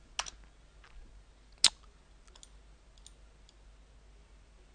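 Scattered computer mouse and keyboard clicks, a handful of single sharp clicks at uneven intervals, the loudest about two seconds in.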